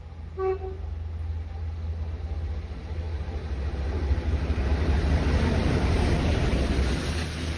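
Class 66 diesel-electric freight locomotive approaching and passing at speed. It gives a short toot on its horn about half a second in, then the engine and wheel noise grow steadily louder, loudest as it draws level near the end.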